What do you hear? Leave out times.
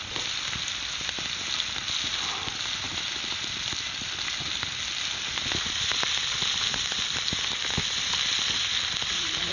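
Stir-fried vegetables, a heap of bean sprouts and shredded leek, sizzling steadily in a frying pan over a wood fire, with a few sharp clicks and taps.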